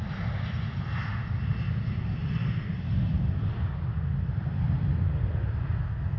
Kastrup, Danmark - Plane taking off
Recorded at "Flyvergrillen" in December 2011 with a Zoom H2.